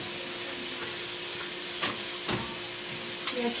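Diced calabresa sausage and chopped garlic frying in a little oil in an aluminium pot, with a steady sizzle, browning the garlic. A couple of soft knocks come about two seconds in.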